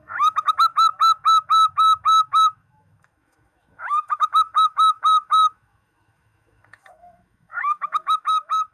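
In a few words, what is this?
zebra dove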